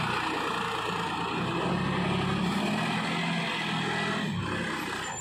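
John Deere tractor's diesel engine running under work, its note rising about two seconds in and dropping back near the end.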